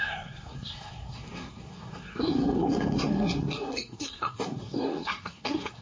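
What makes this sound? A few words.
pig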